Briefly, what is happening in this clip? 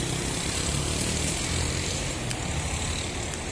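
Road traffic: a motor vehicle's engine giving a steady low hum over street noise.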